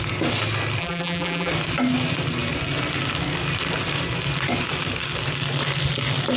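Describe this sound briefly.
Dried fish (tuyo) frying in oil in a nonstick pan, sizzling with steady crackle, while a wooden spatula scrapes and knocks against the pan as the fish are moved and turned.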